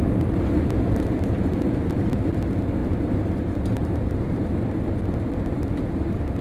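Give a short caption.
Boeing 787 cabin noise during landing: steady engine and airflow noise on short final.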